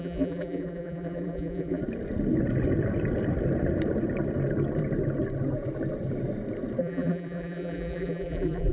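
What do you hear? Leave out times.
Underwater sound through a dive camera's housing: a steady low rumble with the faint drone of boat engines passing overhead.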